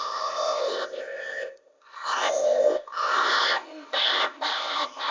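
A man wailing and shrieking in long, wavering, high-pitched cries, with a short break about one and a half seconds in, turning into quick repeated laughs in the last second or so.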